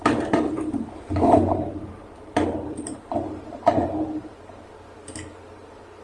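A folded cardstock photo frame being handled on a wooden tabletop: a run of light knocks and rustles of card against the table, ending about four and a half seconds in.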